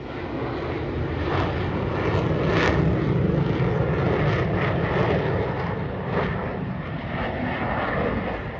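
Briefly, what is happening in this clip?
F-15C Eagle fighter jet's twin turbofan engines making a broad jet noise as it flies past.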